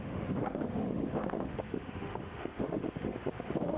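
Loud, gusty wind buffeting the camera microphone, rising and falling in level.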